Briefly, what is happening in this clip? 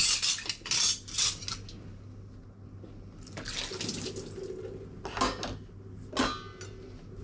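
Cutlery and dishes clattering as they are handled and loaded into a dishwasher rack: a long run of metal clinks and crockery knocks, with a few short hissy rushes in between.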